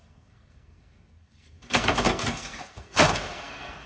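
Banging on a classroom door: a quick run of hard knocks about two seconds in, then one loud bang a second later.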